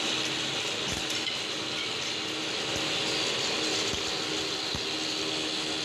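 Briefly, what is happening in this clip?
Mc9060B wood round-stick milling machine running under load, its cutter head planing a wooden rod into a round stick as the feed rollers draw it through: a loud, steady whine and cutting noise with occasional knocks.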